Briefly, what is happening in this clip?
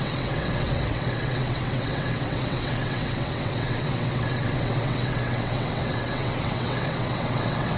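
Crickets chirping in a steady, unbroken high trill, with a faint low hum underneath.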